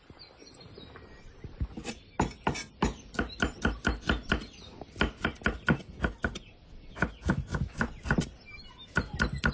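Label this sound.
knife chopping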